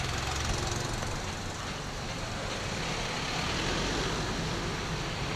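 Vehicle engines running steadily amid passing street traffic, with a motorcycle and a van going by close.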